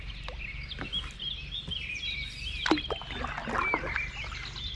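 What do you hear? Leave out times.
Many songbirds singing together, with constant overlapping chirps and trills.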